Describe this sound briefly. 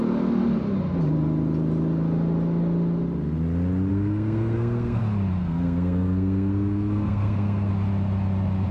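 1965 Chevrolet Corvair Monza's air-cooled flat-six engine, freshly rebuilt with a hotter camshaft and a new exhaust system, running as the car is driven.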